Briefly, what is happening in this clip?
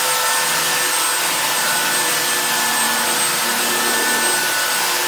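Hand-held electric sander running on pine floorboards, a steady motor whine with a hiss of abrasive on wood; its pitch wavers slightly as it is worked across the boards.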